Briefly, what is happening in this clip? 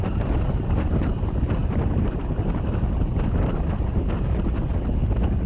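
Wind buffeting the microphone over the rolling noise of a gravel bike's tyres on a loose gravel track, with a constant patter of small clicks and rattles from stones and the bike.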